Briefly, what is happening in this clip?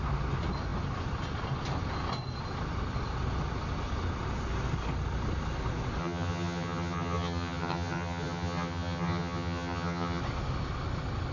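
Heavy diesel machinery of a mining pit, dump trucks and an excavator, running steadily with a deep, loud rumble.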